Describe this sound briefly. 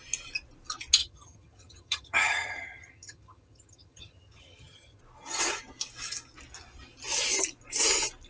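Eating jjamppong noodle soup.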